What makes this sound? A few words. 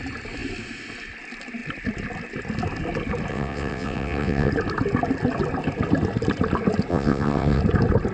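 horse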